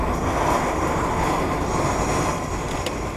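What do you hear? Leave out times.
A car driving slowly along a street, heard from inside its cabin: a steady rumble of engine and tyres.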